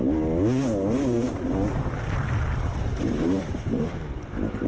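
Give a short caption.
Enduro dirt bike engine, heard from the rider's helmet, revving up and dropping back again and again as the rider works the throttle through the ride.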